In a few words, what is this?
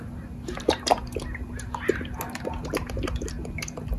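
stirring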